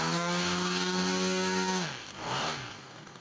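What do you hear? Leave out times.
Desert Aircraft DA100L 100 cc twin-cylinder two-stroke gas engine on a large model aircraft being run up.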